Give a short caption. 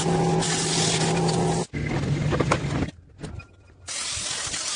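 Gas cutting torch hissing steadily as it cuts through the forklift's steel frame, heard in several stretches that stop abruptly.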